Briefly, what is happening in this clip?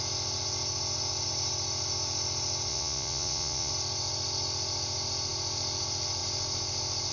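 Compressor nebulizer running steadily: an unchanging low motor hum with a bright hiss of air and mist through the mask.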